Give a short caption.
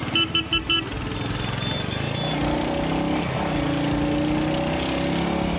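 Bajaj Pulsar motorcycle with an aftermarket exhaust running at riding speed in traffic, heard from the saddle.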